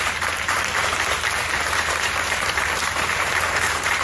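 Crowd applauding, a steady dense clapping with a low hum underneath.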